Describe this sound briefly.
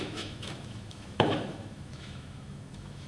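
Large chef's knife chopping through a brill's backbone to take off the head.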